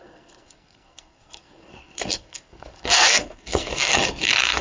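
Plastic zip tie being cinched tight around a styrofoam block, its strap zipping through the ratchet lock in several quick pulls starting about two and a half seconds in, after a short rustle.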